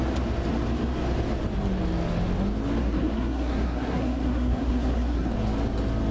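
Side-by-side UTV engine running at a steady cruising pace on a dirt trail. Its pitch dips briefly about two seconds in, then climbs back, over a low rumble of tyres and wind.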